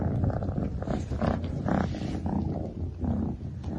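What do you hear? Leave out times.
Domestic cat purring, faint and steady with a rhythmic pulse.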